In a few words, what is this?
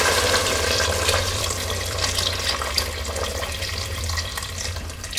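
pouring water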